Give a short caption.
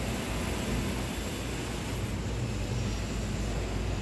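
Steady rumble of passing road traffic and vehicle engines.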